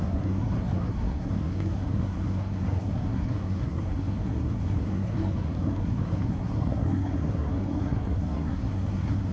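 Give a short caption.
Harley-Davidson Low Rider S's air-cooled Twin Cam 110 V-twin running steadily at highway cruising speed, with a steady low hum and no changes in revs.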